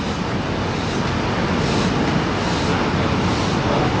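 Steady room noise, an even hum and hiss with no ball strikes or other distinct sounds.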